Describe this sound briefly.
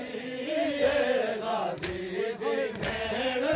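A crowd of men chanting a noha in unison.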